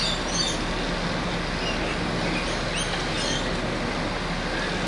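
Rainbow lorikeets giving a scattered handful of short, squeaky chirps, mostly in the first second and again around the middle, over a steady low drone of distant traffic.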